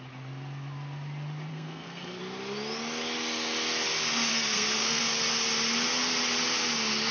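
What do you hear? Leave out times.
Turbocharged diesel engine of a John Deere super/pro stock pulling tractor under full load on a pull.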